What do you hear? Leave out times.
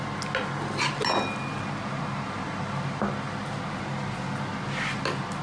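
Metal ladle clinking against a wok and a ceramic bowl as stir-fried beef and vegetables are scooped out. There are a few scattered clinks.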